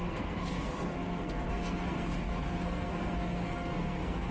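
A ship's machinery running steadily while underway: a constant low hum with a faint steady higher tone under an even rushing noise.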